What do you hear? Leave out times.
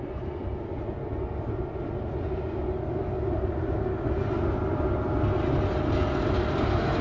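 Diesel locomotive 667-001-4 passing slowly along the line.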